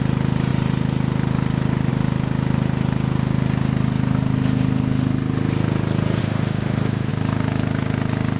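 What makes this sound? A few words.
pressure washer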